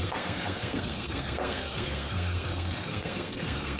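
Chef's knife striking a wooden cutting board while chopping a garlic clove: a few sparse, sharp knocks, the first two the loudest.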